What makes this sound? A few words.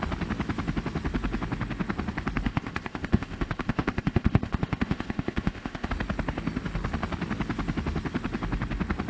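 drone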